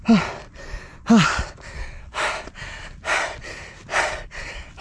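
A person panting hard from the exertion of climbing a steep uphill trail. The first two breaths come out as voiced huffs falling in pitch, followed by steady unvoiced panting at about one breath a second.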